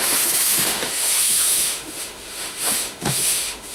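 Cardboard rubbing and scraping as a shipping carton is opened and a boxed router is slid out of it: two long swishing scrapes, then a short knock about three seconds in.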